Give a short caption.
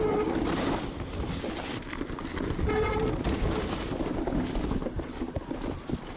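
Electric mountain bike ridden fast over a rough, rocky trail: tyres rumbling and crunching over stones and the bike rattling, with the motor's pitched hum swelling and fading several times.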